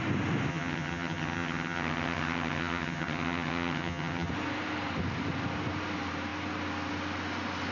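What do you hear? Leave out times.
JCB tracked excavator's diesel engine running steadily under hydraulic load.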